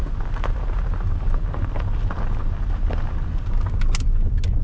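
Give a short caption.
Car driving, heard from inside the cabin: a steady low rumble of engine and tyres on the road.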